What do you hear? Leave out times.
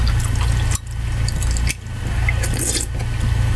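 Metal spoon scooping and clinking in a ceramic mug of soup, with liquid sloshing and sips from the spoon, heard as scattered clicks over a loud steady low hum.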